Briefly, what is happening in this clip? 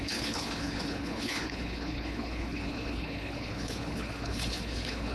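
Hands working wiring connectors and hoses in an engine bay: scattered light clicks and knocks.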